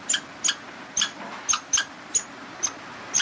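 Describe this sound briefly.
Squirrel calls.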